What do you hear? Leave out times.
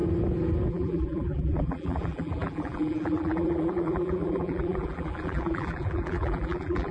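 Ford Mustang GT's 5.0 V8 exhaust running loud under acceleration.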